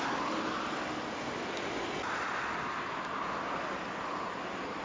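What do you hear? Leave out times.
Heavy trucks passing on a highway, diesel engines and tyres making a steady rumble and hiss.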